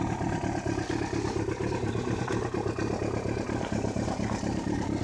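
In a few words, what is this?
motorcycle engine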